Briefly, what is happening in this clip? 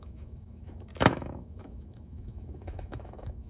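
Small screwdriver unscrewing the body of a Tri-Ang Davy Crockett model locomotive, with the plastic shell and metal chassis being handled.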